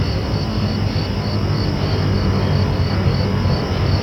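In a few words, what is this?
cricket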